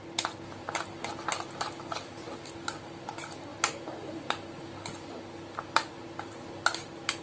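Steel spoon clinking and scraping against a ceramic bowl while stirring a thick, wet paste: irregular sharp clicks, about two or three a second, over a faint steady hum.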